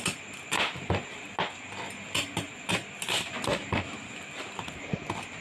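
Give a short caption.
Cleaver chopping crispy deep-fried pork belly on a plastic cutting board.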